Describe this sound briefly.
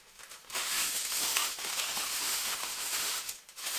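Aluminium foil crinkling and crackling as it is peeled open by hand, in a long run of handling with a few short pauses.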